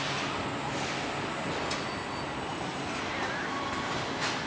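Steady din of car-assembly-plant machinery running on the factory floor, with a faint high steady whine and two short, sharp sounds, about two seconds in and again near the end.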